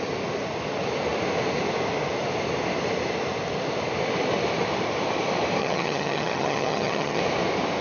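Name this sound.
train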